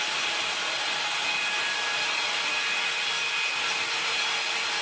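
MKS1200 automatic horizontal band sawmill cutting lengthwise through a log: a steady hiss of the band blade in the wood over a faint steady hum from the machine.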